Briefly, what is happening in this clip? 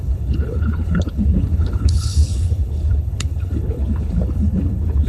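Scuba diver breathing through a regulator underwater.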